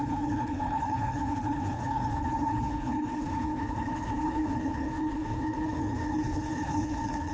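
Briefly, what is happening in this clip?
Four T-motor F40 III 2400kv brushless motors of a 5-inch FPV racing quad whining at a steady cruising throttle, with wind rush on the onboard camera's microphone.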